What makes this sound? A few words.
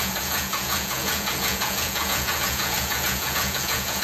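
car engine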